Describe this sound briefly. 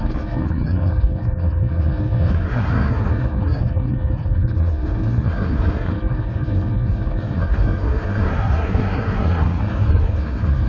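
Intermodal freight train's loaded well cars rolling past close by: a steady, loud low rumble of steel wheels on the rails.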